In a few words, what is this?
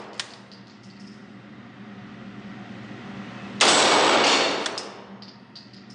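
pistol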